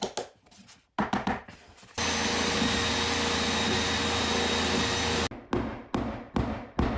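A few quick clicks, then three sharp knocks about a second in, then a corded electric drill running steadily for about three seconds as it bores into pine wall boards. It stops suddenly, and about two hammer taps a second follow, driving a small nail into a strip of wood trim.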